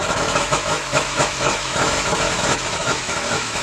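Oil-injected three-cylinder 90 hp two-stroke outboard running on flushing muffs, having just caught on its first cold start after sitting all winter.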